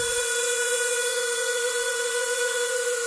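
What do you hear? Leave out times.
Krisbow IRDGS1 mini rotary grinder running free at maximum speed with a steady high whine.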